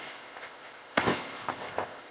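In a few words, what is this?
fireworks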